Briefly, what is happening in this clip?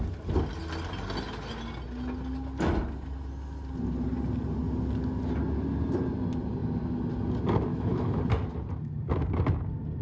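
Garbage truck's engine and hydraulics running steadily while the McNeilus rear loader's cart tipper lifts and empties recycling carts, with repeated sharp bangs and clatter of carts striking the tipper and recyclables falling into the hopper.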